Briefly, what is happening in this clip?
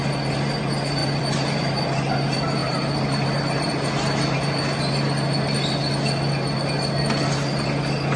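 Old Webster & Bennett (W&B) vertical turret lathe running, its tool cutting into a metal pulley blank.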